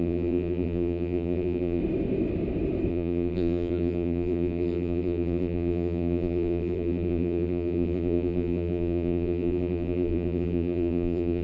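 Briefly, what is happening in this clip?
Boeing 747-400 cabin noise while taxiing: a steady hum of the jet engines at low taxi thrust, mixed with the cabin air system, heard from inside the cabin.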